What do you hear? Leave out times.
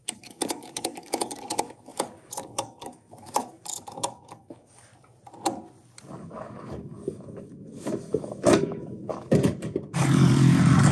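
Old foam padding and trash being handled and packed into a hitch-mounted cargo carrier: rustling, scrapes and short thunks.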